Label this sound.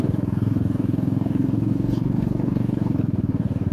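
vehicle engine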